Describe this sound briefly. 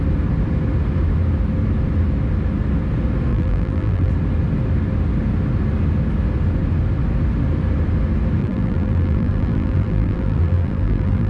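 Steady cabin drone of an Airbus A320 climbing after takeoff: its CFM56 turbofan engines and the airflow over the fuselage, heard from inside the cabin as a deep, even rumble with a steady hum above it.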